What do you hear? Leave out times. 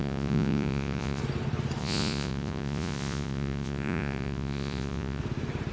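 An engine idling steadily with an even, fast pulse, growing gradually fainter.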